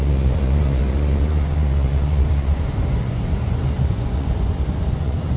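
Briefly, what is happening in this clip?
A car driving on a rain-soaked expressway, heard from inside the cabin.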